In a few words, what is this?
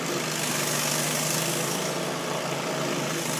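stump grinder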